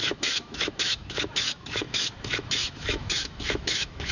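A block of ice scraped rapidly back and forth across the blade of a wooden hand ice-shaver board, shaving off ice: a quick, even run of scrapes, about four or five a second.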